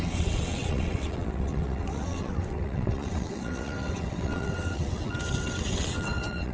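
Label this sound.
reversing alarm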